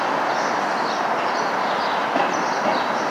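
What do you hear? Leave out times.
Small birds chirping in many short, high calls over a steady wash of outdoor background noise.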